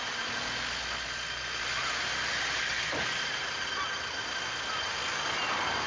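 Street traffic noise: a steady rumble and hiss of passing vehicles with a constant high tone, and one sharp click about three seconds in.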